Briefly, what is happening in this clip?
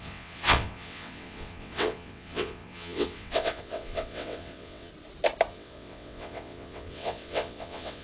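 Irregular clicks, clinks and knocks of metal screw-in studs being twisted off a soft-ground football boot's soleplate by gloved hands and set down on a plywood board.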